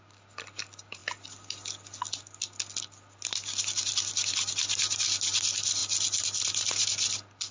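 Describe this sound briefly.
Wrapped Chupa Chups lollipops handled in the fingers, their plastic wrappers crinkling.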